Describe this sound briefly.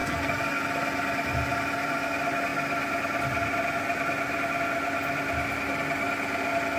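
Bomar STG 260 GA automatic metal-cutting bandsaw running: a steady machine hum with several constant tones while its feed vise travels along the roller table, with a few soft low knocks scattered through.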